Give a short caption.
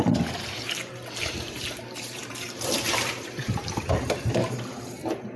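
Tap water running into a plastic bowl being rinsed in a stainless steel sink, with a few knocks as the bowl is handled.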